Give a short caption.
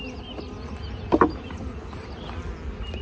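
A swarm of honey bees buzzing steadily around an open nuc box, with scattered light clicks and knocks of a metal hive tool against wooden top bars.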